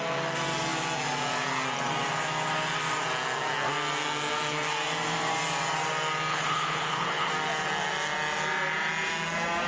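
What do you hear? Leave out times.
Several racing go-kart engines running hard on track, with several overlapping engine notes. Their pitch keeps rising and falling as the karts accelerate and lift off through the corners.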